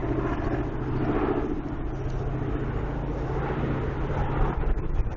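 The four Wright Cyclone radial piston engines of a Boeing B-17 Flying Fortress in flight, droning steadily as it passes overhead.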